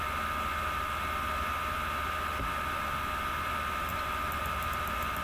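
Steady electrical hum and hiss of a computer recording setup, a low mains-type hum with a thin steady whine above it, and a faint click about two and a half seconds in.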